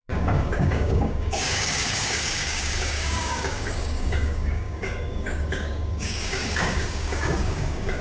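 A loud, even hiss that comes in about one and a half seconds in and drops away about six seconds in, over a steady low rumble.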